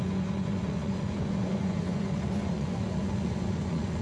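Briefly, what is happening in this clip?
Caterpillar C13 ACERT diesel engine of a NABI 40-foot transit bus, heard from the rear seat inside the bus, running with a steady low drone.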